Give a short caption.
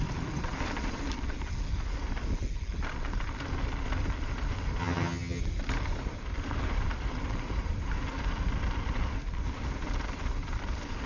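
Mountain bike riding downhill on a dirt and loose-gravel trail: tyres rolling over stones and the bike rattling, under heavy wind noise on the camera's microphone. The noise is steady apart from a few brief dips.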